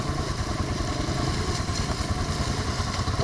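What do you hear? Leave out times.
Quad bike (ATV) engine running at low revs.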